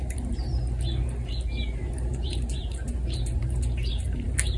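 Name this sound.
birds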